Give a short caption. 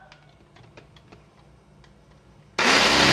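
MR DIY hand blender with its chopper bowl attachment, run in three bursts.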